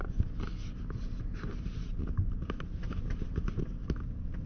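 Water spray pattering and tapping irregularly on the windshield and body of an SUV in an automatic car wash, heard from inside the cabin. A steady low rumble runs underneath, with a hiss of spray in the first couple of seconds.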